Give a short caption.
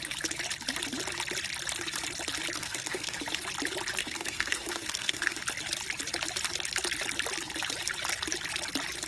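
Water trickling and bubbling steadily in a small koi pond, where water circulates out of a short upright pipe.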